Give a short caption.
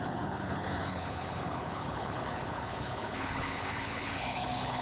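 Tractor-driven wheat thresher running at working speed: a steady engine drone under a constant mechanical whine from the threshing machine.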